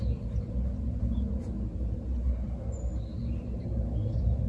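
A steady low rumble, with a few faint, brief high squeaks; no cat calls are heard.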